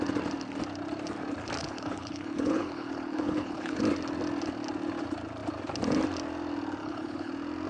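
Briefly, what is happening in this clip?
Kawasaki KDX200 two-stroke single-cylinder dirt bike engine running at a steady low throttle, with clattering knocks as the bike jolts over the trail.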